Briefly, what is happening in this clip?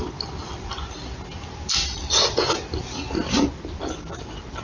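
Close-miked chewing and eating sounds as a person eats rice with soto kuning chicken: wet mouth noises and irregular short clicks, some from a metal fork against the plate.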